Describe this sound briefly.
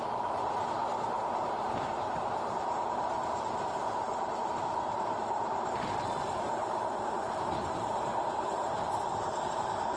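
Passenger train running steadily at speed, heard at an open carriage window: a continuous loud rush of wheels on rails, with a steady droning note over it.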